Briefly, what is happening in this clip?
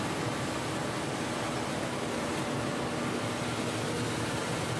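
Military helicopter's engines running, heard from inside the cabin as a steady drone with a low hum.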